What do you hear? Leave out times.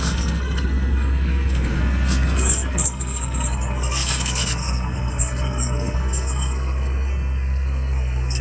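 Heavy diesel earthmoving machine running steadily with a low hum.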